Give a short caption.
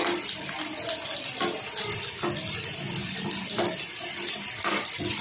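Steel spoon stirring and scraping cashews, almonds and raisins around a steel kadai as they fry in ghee, with irregular scrapes and knocks against the pan over a steady sizzling hiss.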